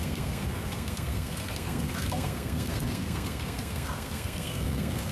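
Heavy rain pouring steadily, with scattered sharp ticks of drops striking close by, over a continuous low rumble of rolling thunder.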